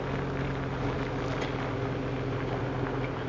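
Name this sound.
engine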